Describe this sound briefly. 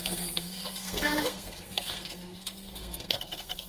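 Hydraulic grab crane at work: its engine and hydraulic pump run with a steady hum while the grab handles a crushed car body.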